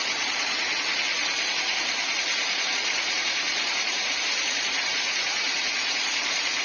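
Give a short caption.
Band sawmill running steadily as it saws a large teak log, an even, unbroken machine noise.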